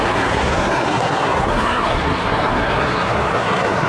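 Steady rushing of a small rocky-river rapid, water pouring over and around boulders.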